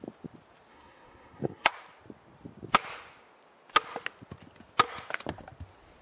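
Hatchet splitting firewood on a stump chopping block: four sharp chops about a second apart, with wood cracking apart, after a few dull knocks near the start.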